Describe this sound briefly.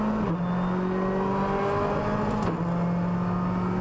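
Ford Fiesta R5 rally car's 1.6-litre turbocharged four-cylinder engine at full throttle, heard from inside the cabin, revving up through a quick series of gear changes.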